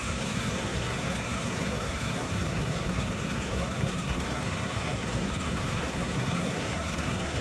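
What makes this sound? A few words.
scooter engine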